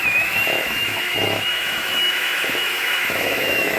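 Electric hand mixer running with a steady high motor whine, its beaters working through firm, not-yet-soft butter and sugar in a stainless steel bowl. The whine dips briefly about half a second in and again near the end as the beaters bog down, with knocking from the beaters in the bowl underneath.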